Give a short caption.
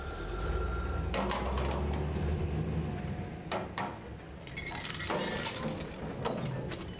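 Manitowoc 4600 dragline's bucket and drag chains scraping and clanking over broken rock as the bucket is hauled in, with sharp cracks and clinks at irregular intervals over a steady low rumble of the machine.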